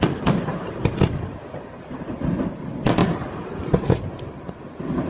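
Aerial fireworks shells bursting: about eight sharp bangs that come in four quick pairs.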